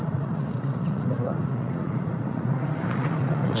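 A steady low hum under even outdoor background noise, with a voice starting near the end.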